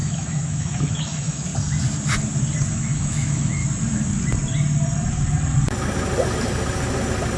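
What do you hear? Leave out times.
Small boat's outboard motor running steadily at low speed, a low hum, with faint insect calls.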